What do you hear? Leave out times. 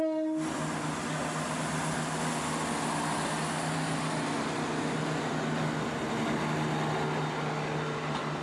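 West Midlands Railway Class 170 Turbostar diesel multiple unit, several units coupled, pulling out past the platform under power.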